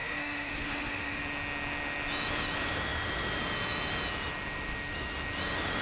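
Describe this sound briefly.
Wind rushing over an onboard camera on a Multiplex FunCub electric RC plane in flight, with the whine of its electric motor and propeller.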